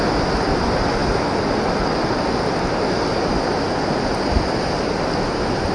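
Steady wind and sea noise: a low, rumbling hiss of wind on the microphone and water washing in the shallows, with no distinct events.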